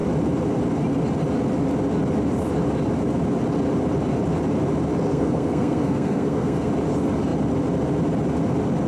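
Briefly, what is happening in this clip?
Steady cabin drone of an Airbus A319 in flight, jet engine and airflow noise heard from a window seat.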